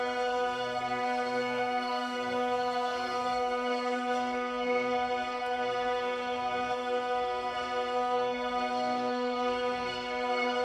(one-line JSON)
{"title": "berlin, flughafenstr., staalplaat - staalplaat: michael northam playing", "date": "2009-04-30 22:55:00", "description": "30.04.2009 22:55 concert by michael northam", "latitude": "52.48", "longitude": "13.43", "altitude": "55", "timezone": "Europe/Berlin"}